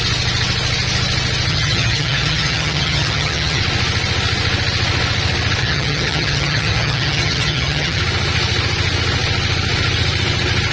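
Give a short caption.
Sawmill band saw running steadily as it cuts lengthwise through a teak log, a constant even machine drone.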